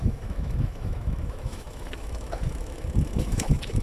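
Bicycle rolling over concrete paving blocks: a low tyre rumble with irregular bumps, heavier near the end, and a few light clicks, with some wind on the microphone.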